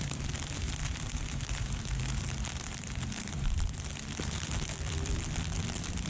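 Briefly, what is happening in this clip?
Steady rain pattering on an umbrella and wet pavement.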